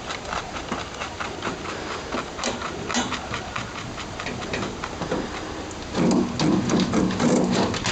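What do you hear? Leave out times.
Lop-eared rabbit crunching a carrot.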